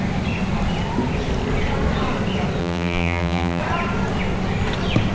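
Small birds chirping again and again over a steady low background, with one sharp click near the end.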